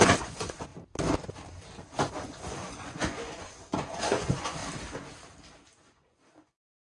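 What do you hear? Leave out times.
Cardboard shipping box being opened by hand: the packing tape is slit and the flaps pulled back, with irregular scraping, rustling and sharp cardboard clicks.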